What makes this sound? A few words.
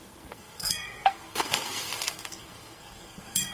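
rooster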